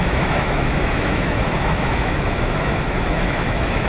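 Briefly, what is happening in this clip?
Typhoon eyewall wind and driving rain: a loud, steady rush of wind noise, heavy in the lows, with the wind buffeting the microphone.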